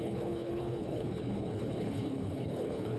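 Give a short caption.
Race car engine heard onboard at racing speed. Its pitch climbs.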